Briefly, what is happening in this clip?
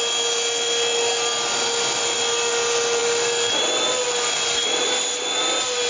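A NOVETE cordless handheld wet and dry vacuum cleaner running with a steady high motor whine.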